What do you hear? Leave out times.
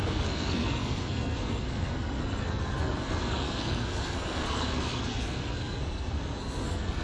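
Autorack freight cars rolling past at close range.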